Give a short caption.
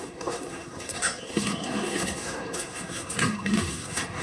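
Hand-greasing a metal pot with oil: fingers rubbing and squeaking around its inner wall, with irregular knocks and scrapes as the pot is turned and handled.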